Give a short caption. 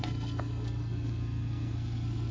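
A landscaper's powered machine runs with a steady low drone throughout, while hands handling the plastic body and parts of an ARRMA Fire Team RC car make scattered clicks, taps and rattles.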